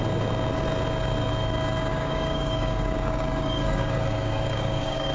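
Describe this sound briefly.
Helicopter turbine and rotor noise heard inside the cabin during the takeoff run.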